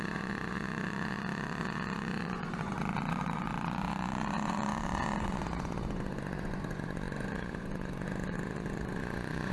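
Engine of a 2350 mm Ryan STA radio-controlled scale model idling as it taxis on grass, still pulling the model along at idle. The revs rise briefly about halfway through, then settle back.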